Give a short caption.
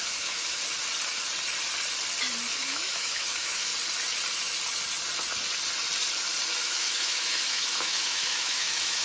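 Flour-dredged chicken pieces frying in hot oil: a steady sizzle with a few small pops scattered through it.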